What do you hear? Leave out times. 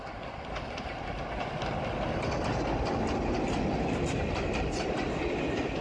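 BR Class 27 diesel locomotive with its Sulzer six-cylinder engine, hauling coaches past.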